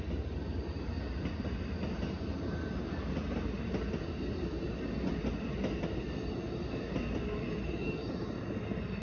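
Amtrak Superliner bi-level passenger cars rolling past close by: a steady rumble of steel wheels on rail with occasional clicks. The sound begins to fade as the last car goes by at the end.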